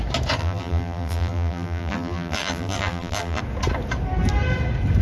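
Scattered sharp metallic clicks and taps of hand tools working on a car's front suspension in the open wheel arch, over a steady low rumble.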